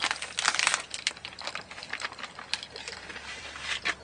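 Packaging crinkling and rustling as it is handled: dense crackling in the first second, then a scatter of crackles until about four seconds in.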